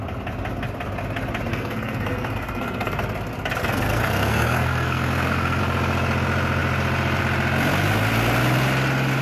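Diesel tractor engine running, revved up about three seconds in and held at the higher speed, then raised a step further about seven seconds in and held steady again.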